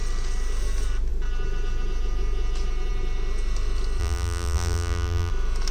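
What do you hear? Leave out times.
Thin, steady whine of the Orlandoo Hunter OH32M02 1/32 crawler's small N20 105 rpm geared motor driving the truck slowly up a slope.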